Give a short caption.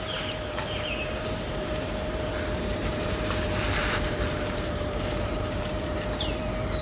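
Outdoor ambience: a steady high-pitched drone of insects, with short bird chirps scattered through and a faint steady hum underneath.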